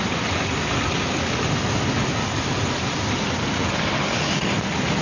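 Heavy rain falling in a storm, a steady, even rush of noise with no breaks.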